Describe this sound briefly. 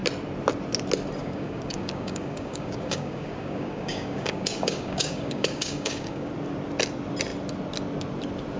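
Scattered sharp taps and clicks from a common myna pecking and stepping about on a windowsill and fruit plate.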